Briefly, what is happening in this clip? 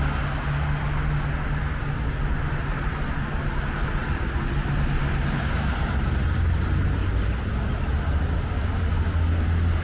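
Steady city road traffic: cars driving past on a multi-lane avenue, a continuous wash of tyre and engine noise with a low hum.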